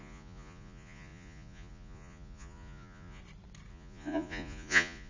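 Felt-tip marker scratching faintly on cardboard as curved scale shapes are drawn. A sharp click comes about five seconds in.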